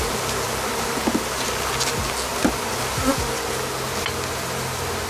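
Honeybees buzzing steadily around an open hive, with a few short, sharp clicks as a hive tool and gloved hands work the wooden frames loose.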